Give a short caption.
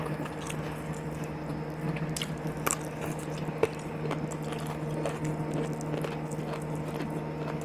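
Close-miked chewing, lip smacks and wet squishes of a man eating boiled chicken with his fingers and pulling meat off the bone. Scattered sharp clicks stand out over a steady low hum.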